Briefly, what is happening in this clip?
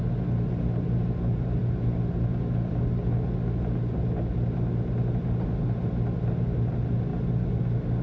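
Steady running noise of a JR 185 series electric train heard from on board: a constant low hum and rumble as it rolls along.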